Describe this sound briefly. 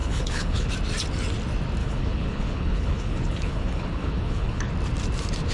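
Knife cutting a beef heart into pieces on a wooden chopping block: scattered light knocks and scrapes over a steady low rumble.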